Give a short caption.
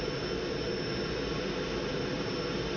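MiG-15 jet's centrifugal-flow turbojet running, heard from inside the cockpit: a loud, even rush with a high whine on top.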